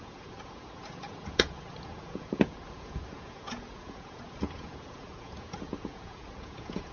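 Pliers gripping and tugging stainless steel wire wound around a hose: a handful of short, sharp metallic ticks, roughly one a second, the loudest about one and a half and two and a half seconds in.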